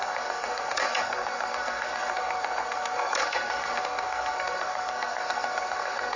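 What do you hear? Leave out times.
Film projector whirring steadily.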